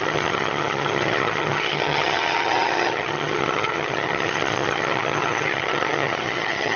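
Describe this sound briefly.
Benchtop belt-and-disc sander running steadily, its motor humming under the hiss of the sanding disc as a rough-ground metal piece is pressed against it to smooth the face flat.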